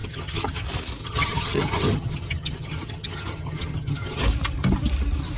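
Roast duck being pulled apart by hand: scattered small clicks and wet crackles of skin and meat tearing off the bone.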